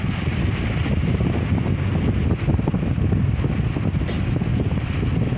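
Moving car's wind and road noise: a steady low rumble with wind buffeting the microphone.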